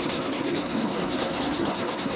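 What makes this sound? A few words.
cricket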